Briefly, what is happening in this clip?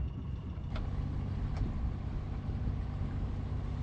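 Sailboat's inboard engine running steadily under way, a low drone.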